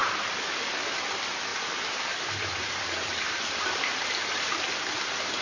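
Steady hiss of running water, an even rushing sound like a stream or waterfall, with no strokes or breaks.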